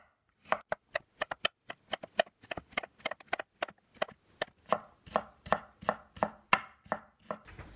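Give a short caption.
Chef's knife cutting a round zucchini on a wooden cutting board: a couple of slow cuts.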